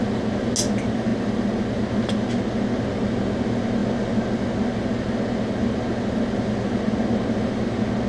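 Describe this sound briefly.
Steady electrical hum of a running welding machine and its cooling fan.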